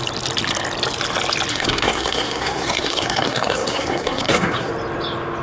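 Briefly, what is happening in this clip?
Water pouring from a kettle into a large aluminium pot of stew, splashing into the broth.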